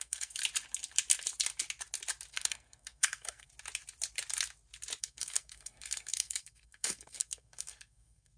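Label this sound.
card pack wrapper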